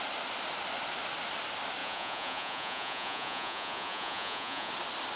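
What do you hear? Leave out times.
Waterfall plunging down a rock cliff: a steady, unbroken rush of falling water, mostly high hiss with little low rumble.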